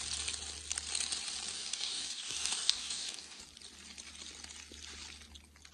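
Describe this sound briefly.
Dry fallen beech leaves rustling and crackling as they are disturbed close to the microphone, with a low rumble.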